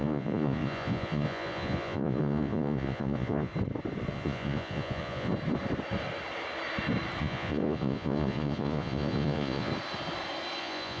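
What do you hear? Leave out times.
Boeing 747-400 jumbo jet's engines whining steadily at low taxi power as it rolls along the taxiway, with low rumbling gusts coming and going.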